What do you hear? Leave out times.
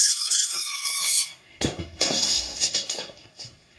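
Dog biting a squeaky rubber ball toy.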